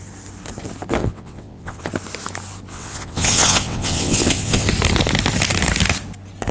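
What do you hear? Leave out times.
Paper and tape being handled: scattered small crinkles and taps.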